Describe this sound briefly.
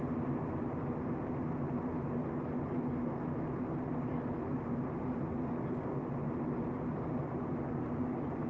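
Jet airliner cabin noise in flight: the steady rush of engines and airflow heard from inside the cabin, with a constant low hum under it.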